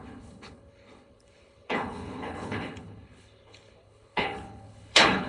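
Steel roof-frame beams knocked and scraped as they are shifted on a cinder-block wall: four knocks, one about two seconds in dragging on as a longer scrape, the loudest near the end.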